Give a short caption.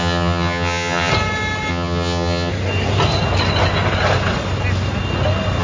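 Heavy diesel engine running steadily.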